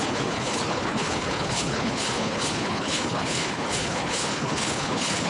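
Gloved hand gripping and turning a spin-on coolant filter canister, screwing it onto its filter head: a run of short, soft rubbing strokes, roughly three a second, over steady room noise.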